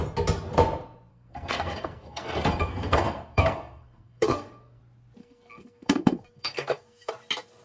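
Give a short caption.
Metal pots, lids and utensils clanking and clattering at the kitchen counter and sink in a string of separate knocks.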